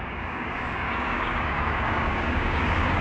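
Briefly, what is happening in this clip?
A passing vehicle approaching, its engine and tyre noise growing steadily louder.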